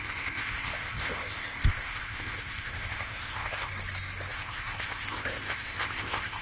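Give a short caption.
Water trickling and splashing as a steady hiss, over a low steady hum.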